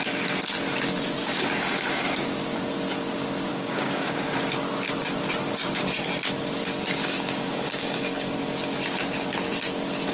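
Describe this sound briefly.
Origami paper being folded and creased by hand.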